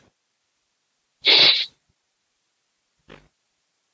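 A single short, sharp breath noise from a person about one and a half seconds in; otherwise silence.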